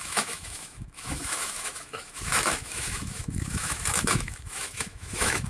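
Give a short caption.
Thin plastic bag crinkling and rustling with many small crackles as it is pulled off a plastic ice box cooler.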